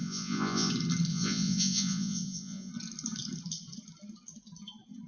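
Cloudy rinse water pouring from a plastic butter-maker jar into a kitchen sink as the leftover buttermilk is drained off, a thin stream splashing steadily and then tapering to scattered drips about four seconds in.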